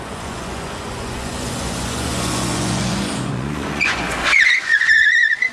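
A car approaching, its engine and road noise growing louder, then tyres squealing in a wavering high pitch for about the last second and a half as it brakes hard to a stop.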